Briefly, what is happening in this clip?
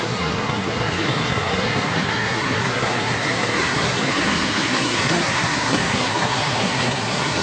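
Rainy city street ambience: a steady hiss of rain and tyres on wet road with vehicles passing.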